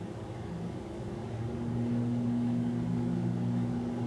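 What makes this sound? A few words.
hum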